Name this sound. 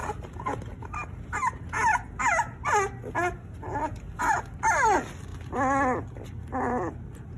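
puppy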